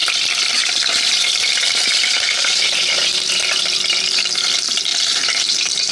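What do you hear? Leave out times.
Ground-meat patty frying in a pan, a dense steady sizzle full of fine crackles.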